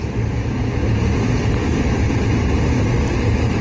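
Steady low outdoor rumble with no distinct events, the kind of ambient noise heard at a waterfront construction site.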